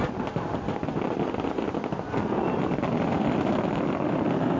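Fireworks display: a dense, continuous barrage of shell bursts and crackling, with one sharper bang about two seconds in.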